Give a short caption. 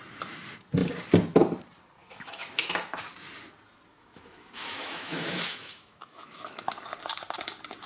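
A screwdriver stirring and scraping a thick mixture in a small plastic cup.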